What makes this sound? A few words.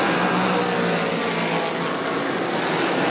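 race car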